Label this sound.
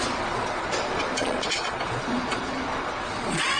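power drill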